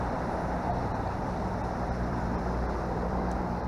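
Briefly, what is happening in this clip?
City street traffic at an intersection: a steady rumble of passing and idling cars, with a low engine hum that comes and goes.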